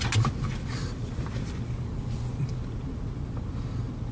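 Car running and rolling slowly, heard from inside the cabin: a steady low hum of engine and tyre noise, with a couple of short sharp sounds at the very start.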